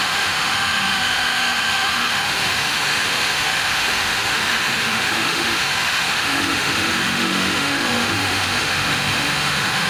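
Angle grinder running steadily while a Mitsubishi Lancer rocker arm is held against its spinning wheel to clean it, giving a continuous hiss with a wavering low motor hum.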